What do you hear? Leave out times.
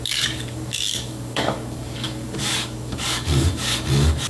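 Hand tools scraping and rubbing on leather.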